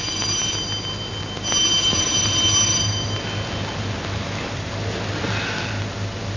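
An electric bell rings twice: a short ring, then after a brief pause a longer ring of about a second and a half.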